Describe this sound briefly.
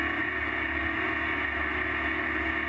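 Tractor engine running steadily under load, towing loaded pull-type earth scrapers, with a constant loud drone and no change in pitch.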